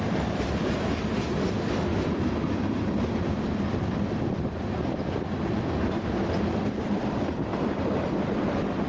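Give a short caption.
Freight train's tank cars rolling past close by at speed: a steady, loud rush and rumble of steel wheels on rail, with occasional clacks of wheels passing over rail joints.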